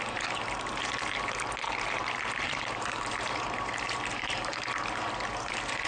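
Cooked elbow macaroni being stirred into thick cheese sauce: wet squelching and sloshing with many small irregular squishes, over a faint steady hum.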